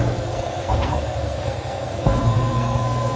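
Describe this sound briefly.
Stepper motors of a CNC-converted Grizzly G0704 mill driving the axes through an automatic touch-probe cycle to find the centre of the workpiece.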